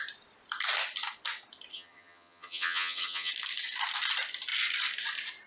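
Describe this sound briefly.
Dry, papery onion skin crackling and tearing as it is peeled off a halved onion by hand, in several irregular stretches with short pauses between.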